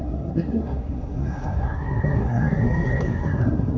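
A faint bird call: one long call of about two seconds, beginning about one and a half seconds in.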